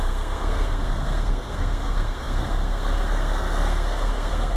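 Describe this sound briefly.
Heavy rain and water running over a flooded street, a steady noisy rush with a low vehicle engine rumble underneath.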